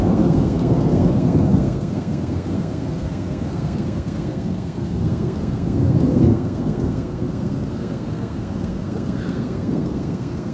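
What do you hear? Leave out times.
Thunder rumbling in long rolls over steady rain, the rumble swelling several times.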